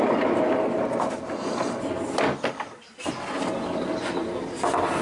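Heavy fire-door-blank sliding door running along its home-made angle-iron and round-bar track. It rumbles one way, stops briefly, then runs back, with a knock about two seconds in and another near the end as it meets its stops.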